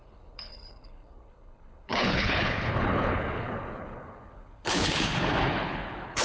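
Three shots from an HK93 semi-automatic rifle in .223 Remington, the second nearly three seconds after the first and the third a second and a half later. Each crack rings out and fades slowly in the reverberant indoor range.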